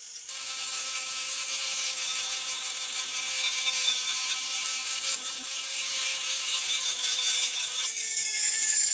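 Cordless angle grinder with a 60-grit flap disc grinding a steel axe head to take off hammer burrs and dents. It starts about half a second in as a steady motor whine over a harsh abrasive hiss. Near the end the hiss drops away and it goes somewhat quieter while the motor keeps running.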